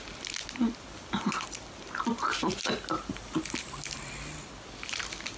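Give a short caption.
Close-up chewing of a dark-chocolate-covered hard caramel bar, wet mouth clicks and bites, with the plastic wrapper crinkling in the hand.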